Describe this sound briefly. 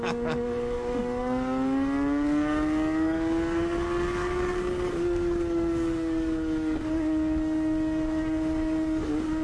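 Kawasaki ZX-10R sportbike's inline-four engine running at speed.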